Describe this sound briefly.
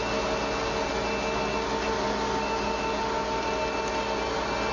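Bulk feed trailer's hydraulically driven auger system running under the truck's power: a steady mechanical hum with several constant tones under an even hiss.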